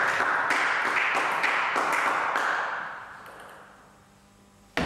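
Table tennis ball tapping several times between points, sharp irregular clicks over a hiss that fades out about three seconds in. A sudden loud knock comes near the end.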